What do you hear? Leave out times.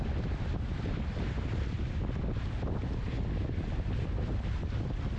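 Steady, heavy wind noise buffeting the microphone, with rushing water underneath.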